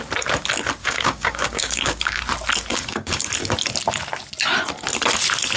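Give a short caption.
Close-miked wet chewing and mouth sounds of a person eating sauce-coated noodles: a dense, irregular run of small sticky clicks.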